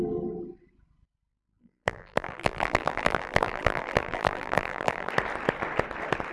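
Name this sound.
audience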